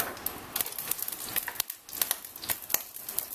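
A thin layer of cooking oil heating in a stainless steel frying pan, crackling and popping irregularly with short sharp spits over a light sizzle.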